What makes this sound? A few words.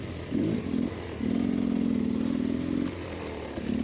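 dirt bike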